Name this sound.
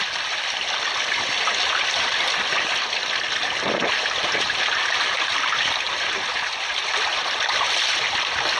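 water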